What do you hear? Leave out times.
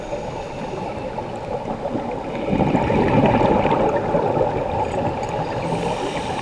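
Scuba diver breathing through a regulator underwater.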